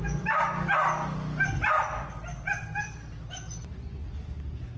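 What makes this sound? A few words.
dog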